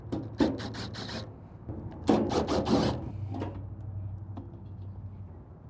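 Cordless drill-driver backing screws out of the sheet-metal bottom plate of a pellet grill's hopper, running in short rasping bursts. A looser run comes in the first second and a denser one about two seconds in.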